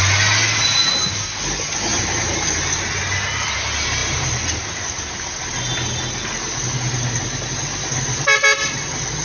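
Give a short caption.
A vehicle's engine running, heard from inside the cab while driving in traffic, its hum rising and falling with speed.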